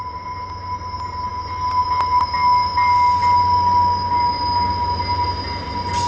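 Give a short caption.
New Mexico Rail Runner commuter train passing, its wheels giving a steady high squeal over a rumble that grows louder.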